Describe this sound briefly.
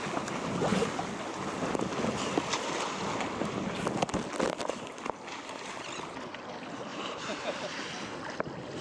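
Open sea water sloshing and splashing around a small kayak, with many short, sharp splashes as sea lions surface and swim close alongside.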